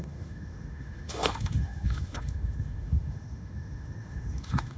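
A small fish splashing as it is slid back into shallow river water: one sharp splash about one and a half seconds in, then a few smaller splashes.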